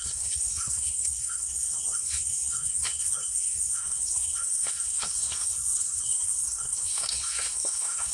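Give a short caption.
A steady, high-pitched chorus of insects.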